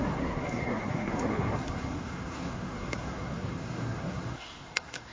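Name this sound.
traffic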